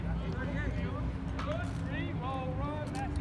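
Distant shouts and calls from players and coaches across a football practice field, over a steady low hum, with a few sharp knocks around the middle.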